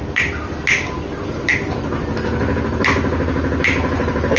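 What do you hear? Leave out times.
About a dozen sharp, irregular clicks and taps around a dove's cage and its plastic feed cups.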